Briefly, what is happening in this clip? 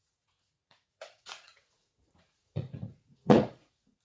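Handling noises as the socket is pulled off a cordless impact wrench's square anvil.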